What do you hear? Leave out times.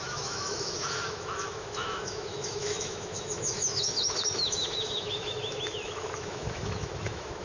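Songbirds singing in woodland.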